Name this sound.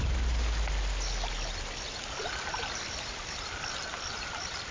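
stream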